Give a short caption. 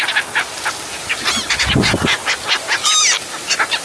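A flock of black-headed gulls calling.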